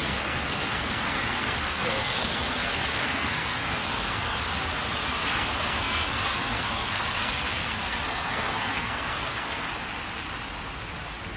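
Steady hiss of heavy rain over the low rumble of traffic on a wet road, easing a little near the end.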